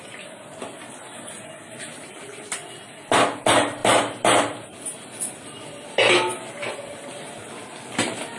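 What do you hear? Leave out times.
Metal cookware clanking at a pressure cooker on the stove.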